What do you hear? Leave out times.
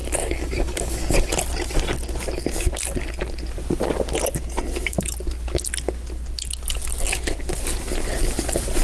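Close-miked chewing of pizza, with the crust crunching in many short crackles throughout as a bite is chewed.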